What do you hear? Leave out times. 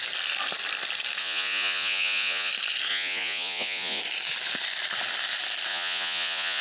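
Bacon-stuffed brook trout frying in cast iron skillets over a campfire, a steady sizzle. A few sharp clicks come through it as metal tongs turn the fish in the pan.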